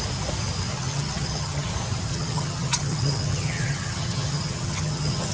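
Outdoor ambience: a steady low rumble with a faint high tone that comes and goes, a single click about three seconds in and a short falling chirp just after it.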